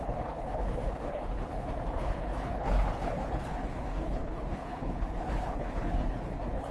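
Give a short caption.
Market-Frankford Line subway train in motion, heard from inside the car: a loud, steady rumble of wheels on rail.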